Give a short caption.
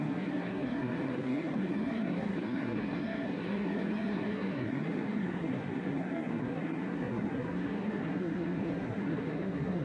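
Motor launch's engine running steadily under way at cruising speed, a continuous drone with a few steady tones, over the rush of water from the wake.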